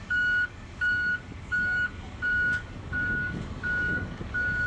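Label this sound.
backup alarm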